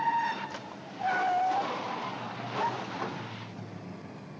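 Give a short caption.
Car-chase soundtrack: a sedan's engine revs up and down while its tyres squeal and skid.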